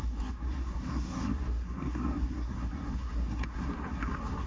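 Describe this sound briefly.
Loud, steady low rumble of wind buffeting an action camera's microphone on a moving mountain bike, with scattered clicks and knocks from the bike rattling over a dirt trail.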